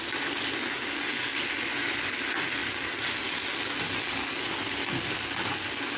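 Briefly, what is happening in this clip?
Chicken pieces in chilli sauce sizzling steadily in a frying pan, with a few light clicks of metal tongs against the pan as the pieces are turned.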